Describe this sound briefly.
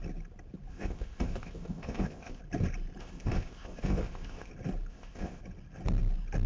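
Lake water splashing and slapping irregularly against the hull of a Sunfish sailboat under way, picked up by a waterproof camera mounted on the boat, with a steady low rumble underneath.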